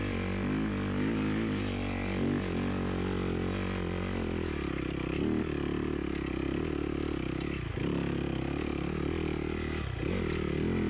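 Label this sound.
dirt bike engine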